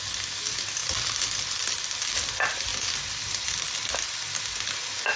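Shredded ginger, chili and wood ear mushrooms sizzling in oil in a frying pan, a steady hiss. A few sharp clicks come through as a utensil scrapes the mushrooms off a plate into the pan.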